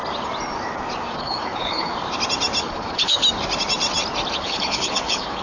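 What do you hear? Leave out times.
Great tit nestlings in the nest cavity giving short high cheeping calls in scattered bursts.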